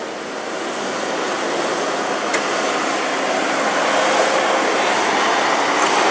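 Land Rover Discovery 2 V8 crawling out of a deep rut under winch recovery: a steady rushing noise of engine and winch that slowly grows louder.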